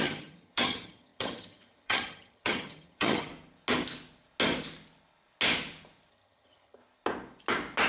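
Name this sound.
axe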